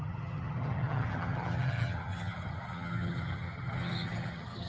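Car engine running hard, its revs rising and falling several times as it accelerates and lifts off while towing a skier on a snow and ice track.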